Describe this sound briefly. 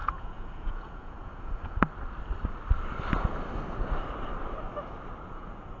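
Shallow sea surf sloshing and splashing around a camera held at the water's surface.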